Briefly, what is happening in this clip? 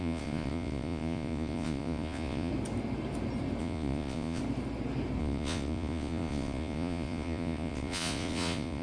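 A convenience store's steady low hum, with scattered light clicks of wooden chopsticks on a plastic lunch tray.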